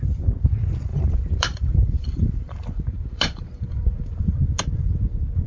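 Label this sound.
pickaxe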